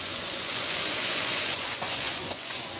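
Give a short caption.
Minced meat and chilies sizzling in a hot wok as they are stir-fried. A metal spatula scrapes and clanks against the wok throughout, in many sharp strikes.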